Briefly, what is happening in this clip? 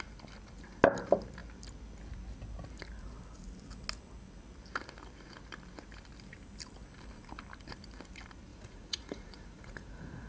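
A person chewing and biting into fresh strawberries dipped in melted chocolate, with scattered sharp mouth clicks.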